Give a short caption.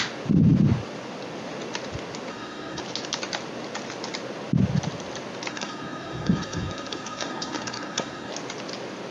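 Computer keyboard being typed on: faint, scattered keystrokes as text is entered.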